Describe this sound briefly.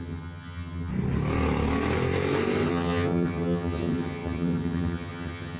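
A motor vehicle engine passing close by.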